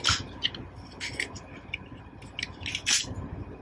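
Sharp plastic clicks and snaps from a Transformers Ultra Magnus action figure as its chest panels are unlatched and swung open to reveal the Matrix compartment. There is one strong click a fraction of a second in, a cluster of smaller ones in the middle, and another strong click about three seconds in.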